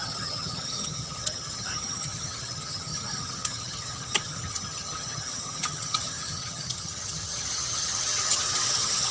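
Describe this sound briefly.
Small campfire of dry twigs and leaves crackling, with scattered sharp pops over a steady hiss.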